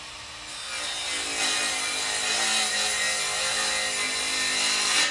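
DeWalt miter saw cutting through a wooden board: the motor is already running, and the blade bites into the wood about a second in, making a loud, steady cutting noise with a high whine. The cut ends abruptly shortly before the end.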